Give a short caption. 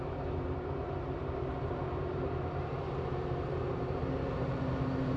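Several diesel-electric locomotives in multiple working hard as they haul a freight train up a steep grade, their engines' steady drone growing louder as they approach.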